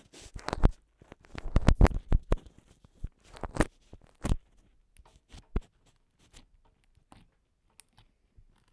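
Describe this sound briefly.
Close-up handling noise from a headphone cable and its plastic inline remote rubbed and tapped against the microphone.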